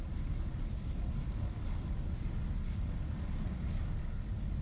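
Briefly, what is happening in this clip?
Steady low wind rumble on the microphone of a moving bicycle, with street traffic around.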